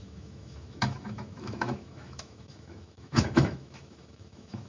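Bread pan being lowered into an Arçelik Ekmekçim bread machine and pressed into its seat, giving a few knocks and clicks, the loudest a pair of knocks about three and a half seconds in.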